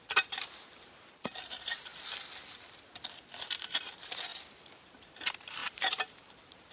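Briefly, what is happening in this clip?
Digging through old dump debris: a tool scraping and raking through dirt, with irregular sharp clinks of broken glass and bits of metal knocking together.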